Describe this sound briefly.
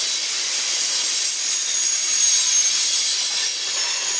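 Freight train tank cars rolling past close by: a steady rush of wheels on rail, with thin high-pitched squeals coming and going.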